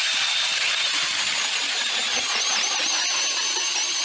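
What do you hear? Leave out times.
Cordless drill spinning a hand ice auger down through lake ice: two short trigger spurts.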